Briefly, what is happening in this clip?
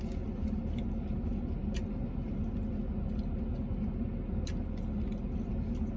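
Steady low vehicle rumble heard from inside the cabin.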